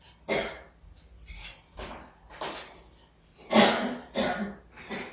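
African grey parrot making a series of short, sharp vocal sounds, about seven in all, the loudest a little past the midpoint.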